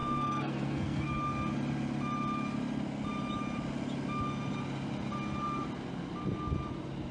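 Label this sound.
backup alarm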